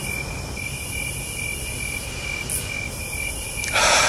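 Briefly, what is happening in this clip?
Crickets chirping in an evening insect chorus.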